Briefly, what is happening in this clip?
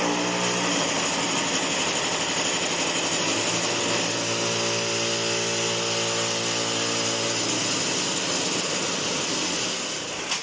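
QT4-15 hydraulic concrete block machine running a forming cycle.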